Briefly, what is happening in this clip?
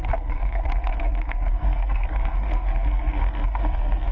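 Bicycle riding over a gravel track: wind rumbling steadily on the microphone, over the crunch and rattle of tyres rolling on gravel.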